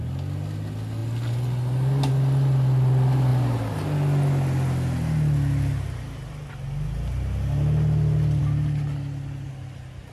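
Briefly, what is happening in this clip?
Mitsubishi Montero's engine revving under load as it climbs a steep dirt hill and passes close by.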